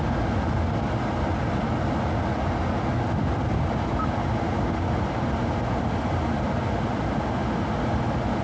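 Steady low noise inside a car cabin, with one brief faint tone about halfway through.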